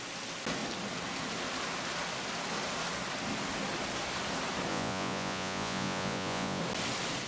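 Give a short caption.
Heavy rain falling steadily on leafy trees and grass, a dense steady hiss.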